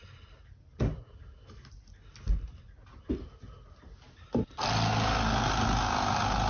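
A few soft knocks on a wooden cutting board, then, near the end, a battery-powered electric fillet knife switches on and runs steadily as it cuts into a whole fish.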